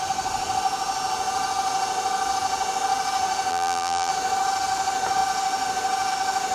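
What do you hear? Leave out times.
Electric stand mixer running at a raised speed, its motor giving a steady high whine as it beats stiff cookie dough while flour is added.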